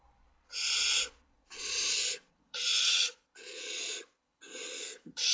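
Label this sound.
owl chick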